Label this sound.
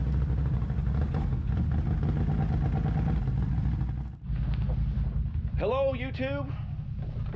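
ATV engine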